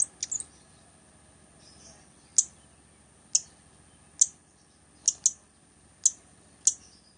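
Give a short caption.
Caged cabai gunung (mountain flowerpecker) calling: a string of short, sharp, high-pitched chirps, some single and some in quick little clusters.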